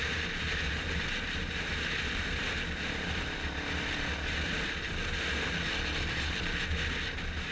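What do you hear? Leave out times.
Motorcycle ride in traffic heard from a helmet-mounted camera: a steady rush of wind and road noise over the engine's low drone.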